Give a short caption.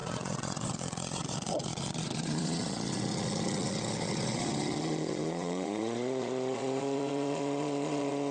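Portable fire pump's engine running hard.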